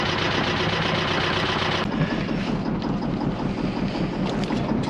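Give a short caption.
Motor of a small wooden sailboat running steadily under way.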